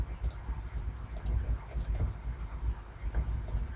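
Computer mouse button clicking, with a few quick pairs of short, faint clicks spread over the four seconds, above a low room hum.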